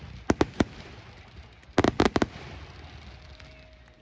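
Fireworks bursting overhead with sharp bangs: three in quick succession about half a second in, then a rapid cluster of about five around two seconds in, followed by a quieter stretch.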